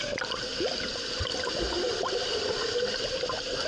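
Swimming-pool water heard from below the surface: a steady muffled hiss with scattered bubble pops, gurgles and short chirps. A splash comes right at the end as the camera breaks the surface.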